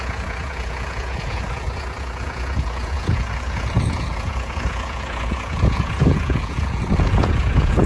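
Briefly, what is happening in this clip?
Mercedes-Benz Axor lorry being driven: steady diesel engine and road rumble.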